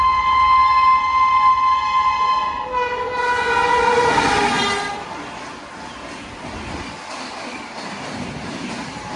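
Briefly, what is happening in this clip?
WAP7 electric locomotive horn sounding as the express approaches at about 130 km/h.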